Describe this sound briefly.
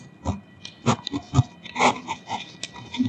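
Chalk on a blackboard as words are written: faint, irregular taps and short scratchy strokes.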